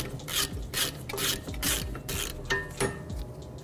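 Ratchet wrench cranked back and forth with a socket, a rasping burst of clicks about twice a second, as a caliper bracket bolt loaded with thread locker is backed out. A single sharp metal click about three seconds in.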